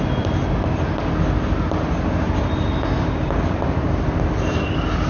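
Chalk writing on a chalkboard: short scratchy strokes and several sharp taps of the chalk against the board, over a steady low hum.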